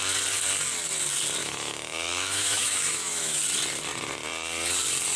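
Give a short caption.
A 49cc side-carried brush cutter engine running at high revs.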